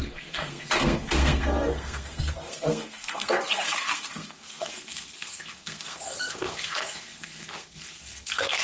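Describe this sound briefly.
Two mini Australian shepherd puppies being bathed in a bathtub: water sloshing and hands rubbing wet fur.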